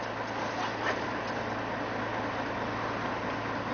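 Scania CN113CLL city bus heard from inside the cabin while driving at steady speed: the engine and drivetrain hum evenly under steady road noise, with a few faint rattles about half a second in.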